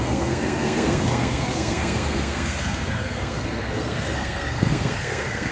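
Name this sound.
car engine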